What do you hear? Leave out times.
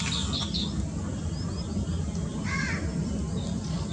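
Green bee-eaters calling in a flock: a few short, high chirps.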